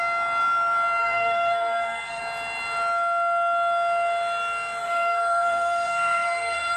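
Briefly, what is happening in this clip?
Federal Signal 2001-SRN rotating outdoor warning siren sounding a steady single tone for its short-alert test, with its loudness dipping now and then as the horn turns.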